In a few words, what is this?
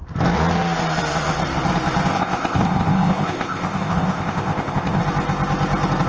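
moped engine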